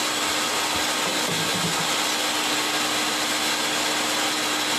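Kitchen range hood exhaust fan running steadily: a constant whooshing rush with a steady hum.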